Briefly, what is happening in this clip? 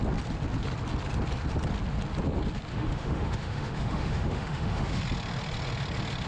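Steady running of the vehicle towing a narrow trail groomer over snow, its engine noise mixed with wind buffeting the microphone.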